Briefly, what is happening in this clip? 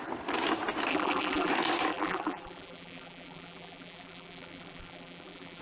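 Hard stone mineral specimens clicking and knocking against one another as they are picked up and set down.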